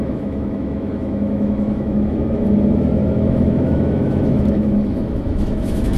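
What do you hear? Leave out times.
Setra S415 NF diesel city bus accelerating.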